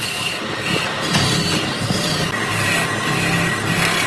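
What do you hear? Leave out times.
Wood being worked by a tool.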